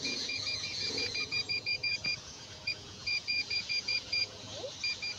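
Handheld satellite finder meter beeping rapidly, about eight short high beeps a second, as it picks up a satellite signal while the mesh dish is aligned. The beeping breaks off twice and resumes.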